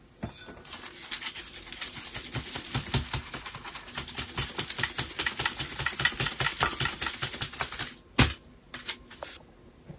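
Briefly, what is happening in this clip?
Flour being sifted through a wooden-rimmed mesh sieve shaken back and forth over a metal tray: a rapid, rhythmic rasping and patter of the mesh and frame.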